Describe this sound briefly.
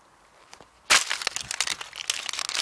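Dr. Martens steel-toe boots stamping and grinding on the broken plastic of a toy tram on asphalt.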